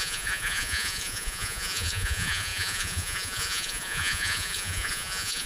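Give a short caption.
Racing kayak being paddled downriver: a steady wash of water along the hull and paddle blades.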